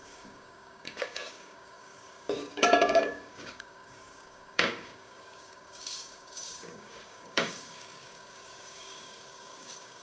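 Kitchenware being handled: a ceramic mug and cups knocking against a stainless steel pot lid and the hob. A cluster of clinks with brief metallic ringing comes about three seconds in, then two sharp single knocks a few seconds apart.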